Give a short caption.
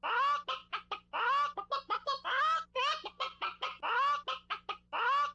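Chicken clucking over and over: quick short clucks broken up by longer drawn-out calls that rise and fall in pitch.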